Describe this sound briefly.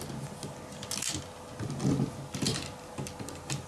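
Plastic K'nex rods and connectors clicking and snapping together as they are handled and fitted, in irregular clicks with soft handling rustles between them; a few snaps stand out louder.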